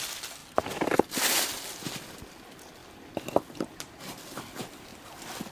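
Footsteps crunching through dry fallen leaves: a few loud crunches in the first two seconds, then lighter, scattered rustles and ticks.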